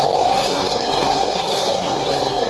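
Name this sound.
voice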